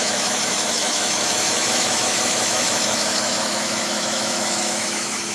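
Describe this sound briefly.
Porsche Cayenne S 957's V8 idling steadily on its first start after the intake ports were cleaned of carbon, while the loosened carbon burns off.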